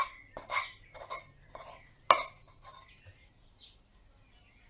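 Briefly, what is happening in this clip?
Birds chirping in the background, short repeated calls throughout.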